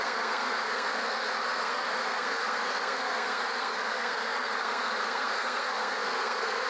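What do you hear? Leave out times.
Steady, dense hum of a crowd of honey bees flying close around busy hive entrances: the sound of heavy foraging flight traffic, workers streaming in and out with pollen and nectar.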